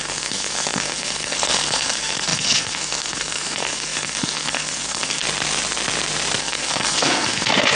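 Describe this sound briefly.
Hiss and crackle of a worn old film soundtrack, with a steady low hum.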